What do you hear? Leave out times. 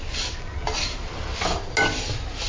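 Spatula stirring and scraping dry-roasting drumstick leaves in a nonstick kadai: a series of light scrapes and taps against the pan with the rustle of the crisp leaves.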